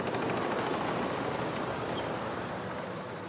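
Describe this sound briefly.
Wheeled armoured personnel carrier's engine running under load as it drives, a loud dense rumble over a steady low hum.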